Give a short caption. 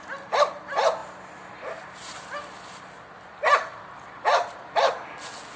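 An animal giving short, sharp bark-like calls, about two dozen at irregular intervals, some in quick pairs.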